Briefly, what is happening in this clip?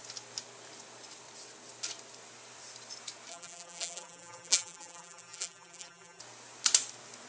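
Plastic pieces of a Nano Habitat raceway toy set clicking and clacking as they are handled and snapped together on the floor: irregular sharp clicks, a few much louder than the rest.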